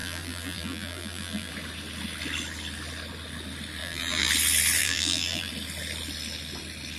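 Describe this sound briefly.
Caterpillar motor grader's diesel engine running steadily as it grades the dirt.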